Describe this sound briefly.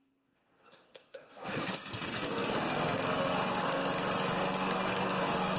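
A few clicks and knocks.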